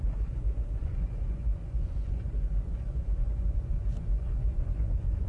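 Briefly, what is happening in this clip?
Road noise inside a vehicle driving on a dirt canyon track: a steady low rumble of engine and tyres on gravel, with a faint steady whine.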